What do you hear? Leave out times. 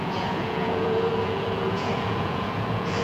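Siemens Inspiro metro train running on the line, heard from inside the carriage: an even rumble of wheels and running gear with a steady humming tone.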